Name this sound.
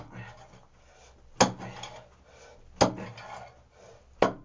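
pickaxe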